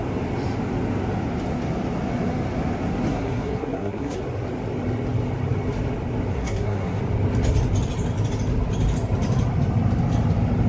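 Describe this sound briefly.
Steady engine and drivetrain hum inside a double-decker bus's upper deck while it waits in traffic.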